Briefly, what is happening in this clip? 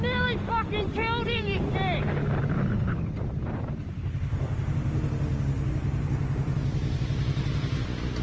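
Yamaha sport bike engine running, with wind rushing over the helmet-camera microphone.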